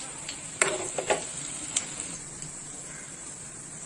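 Banana-flower and green gram pakoda fritters deep-frying in hot oil in a metal kadai, with a steady sizzle. A metal ladle knocks and scrapes against the pan a few times in the first two seconds as the fritters are turned.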